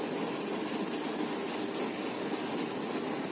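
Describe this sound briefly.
Diesel-hauled passenger train rolling past along the platform: a steady rumble and rattle of the locomotive and coaches on the rails.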